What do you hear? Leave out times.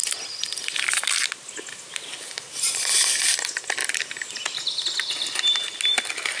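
Jetboil camp stove's gas burner running with a steady roaring hiss while its water boils.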